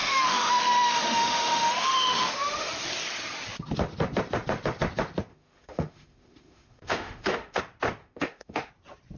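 A Makita router whining as it cuts along a wooden frame, its pitch dipping and recovering under load; it stops about three seconds in. Then a rubber mallet knocks the frame's joints together in quick runs of strikes, about five a second at first, then in shorter clusters with pauses between.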